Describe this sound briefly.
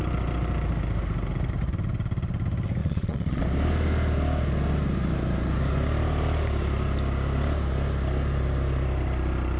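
Grizzly 200cc ATV engine running under load as the quad pulls through deep mud.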